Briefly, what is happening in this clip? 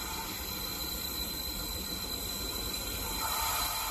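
KTMB Class 26 diesel locomotive hauling a container freight train approaches and passes, engine running and wheels rolling on the rails, growing louder as it nears. A steady high-pitched wheel squeal runs through it.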